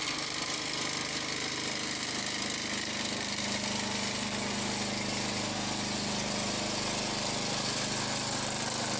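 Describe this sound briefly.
Walk-behind petrol lawn mower running steadily, growing louder as it comes closer.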